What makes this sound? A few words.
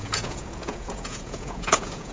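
screws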